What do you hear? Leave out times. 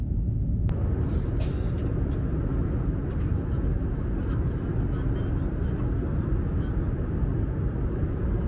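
Airliner cabin noise in flight: a loud, steady low rumble of engines and rushing air that goes on without a break.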